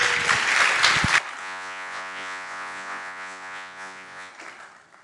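Audience applauding at the end of a talk. The clapping drops abruptly about one and a half seconds in, then thins out and dies away.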